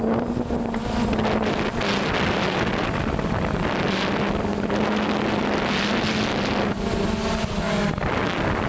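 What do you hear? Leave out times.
DJI Phantom quadcopter's motors and propellers buzzing, heard from the camera on the drone itself, with wind noise on the microphone. The buzz holds a steady low pitch while its higher tones drift up and down as the drone manoeuvres.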